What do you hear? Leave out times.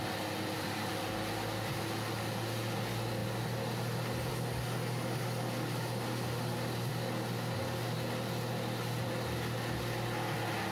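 Motor-driven forage chopper (chaff cutter) running steadily at speed while green stalks are fed into it and chopped. The result is a loud, constant machine drone with a strong low hum.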